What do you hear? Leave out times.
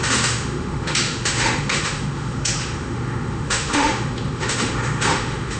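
Small clicks, taps and scrapes of a bow accessory being handled and fitted onto a compound bow's riser, irregular.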